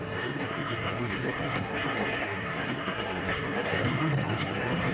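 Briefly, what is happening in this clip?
Pacific Electric Red Car, an electric interurban railcar, running along the rails.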